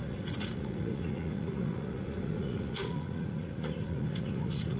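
Steady low machinery hum with scattered light clicks and one sharp click about three seconds in.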